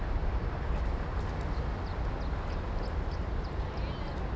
Las Palmas, Gran Canaria, morning soundscape